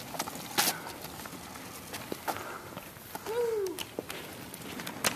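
A light-up kick scooter being ridden, its wheels rolling with a few scattered sharp clicks and knocks, and the rider calling out "woo" about three seconds in.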